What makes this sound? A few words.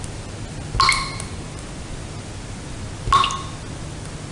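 water drip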